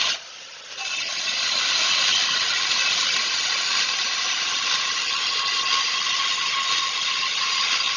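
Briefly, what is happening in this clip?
Handheld angle grinder cutting ceramic tile: a harsh, steady grinding with a high motor whine.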